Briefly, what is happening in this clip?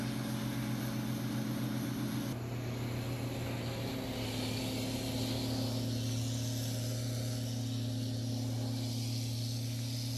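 Heavy diesel engines of a wheel loader driving a Tenco snow-blower attachment while it loads snow into a dump truck: a loud, steady engine drone.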